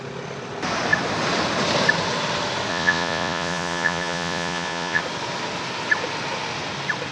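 A Scania K230UB city bus is heard as a broad vehicle noise that rises suddenly about a second in and then slowly fades. Through it, a short high-pitched tick repeats about once a second.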